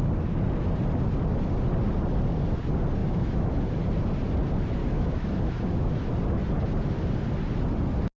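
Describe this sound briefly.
Wind buffeting the microphone over the road noise of a moving car.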